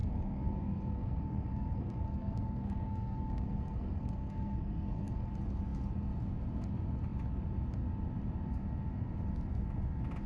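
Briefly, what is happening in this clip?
Airbus A350-900's Rolls-Royce Trent XWB engines at takeoff power, heard from inside the cabin during the takeoff roll: a loud, steady rumble with a steady whine, and a few light rattles from the runway.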